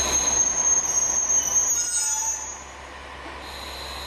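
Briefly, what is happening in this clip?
KiHa 47 diesel railcar idling at a station platform.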